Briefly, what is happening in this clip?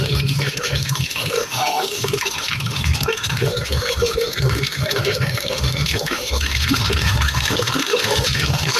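Fountain water falling in a thin stream from a statue's pot into the basin below, splashing continuously.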